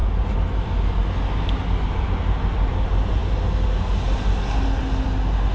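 Cat 568 shovel logger's diesel engine running steadily, a constant low rumble.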